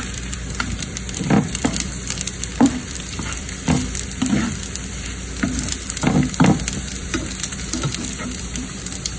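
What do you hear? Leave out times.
Potato pancakes sizzling in a nonstick frying pan, with frequent light, irregular knocks and scrapes of a spatula against the pan as they are turned.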